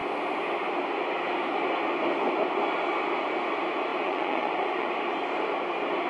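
Cobra CB radio receiver hissing a steady static through its speaker, an open channel with no voice on it.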